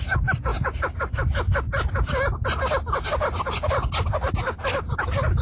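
Chukar partridges calling in a fast, unbroken run of short chuck notes, about six a second, over a low rumble.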